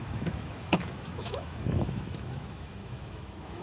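A VW Polo's door being opened: one sharp latch click about a second in, followed by brief rustling and knocking as the door swings open.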